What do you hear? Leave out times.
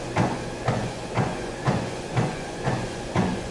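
Footfalls of a person walking on a Sole F89 treadmill at 3 mph.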